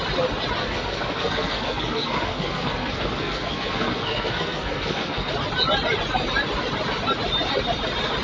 Speech > Conversation / Crowd
normal noisy conversation
In a noisy real background of a street people talking ang some juice making machine engine is making sound. This was recorded with CPPlus IP Camera with in-built mic.
ambience, ambient, field, real, recording, street